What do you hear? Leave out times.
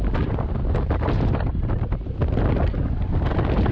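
Loud wind rushing over a skydiver's camera microphone during the jump, buffeting unevenly with a few brief dips.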